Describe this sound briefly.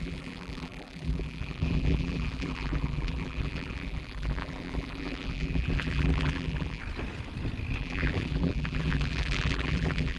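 Mountain bike rolling fast down a rough dirt and rock singletrack: wind buffeting the microphone over the rattle and crunch of the tyres and bike on the trail.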